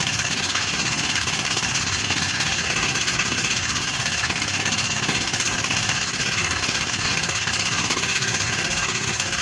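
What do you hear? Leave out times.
Small engine running steadily at a constant speed, an even hum that does not change.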